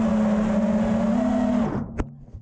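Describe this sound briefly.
FPV quadcopter's brushless motors whining steadily.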